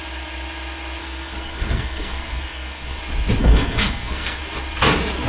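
A low steady hum, then shuffling and knocks from about one and a half seconds in, a sharp clack about five seconds in, and a heavy scraping thud near the end as the large wooden crate is hauled on by a rope.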